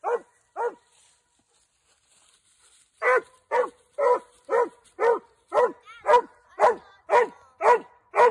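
Young hound barking at a squirrel drag it has found: three barks, a pause of about two seconds, then a steady chop of about two barks a second.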